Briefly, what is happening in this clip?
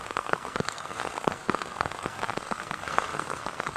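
Heavy rain falling steadily, with a dense spatter of separate drops striking close by.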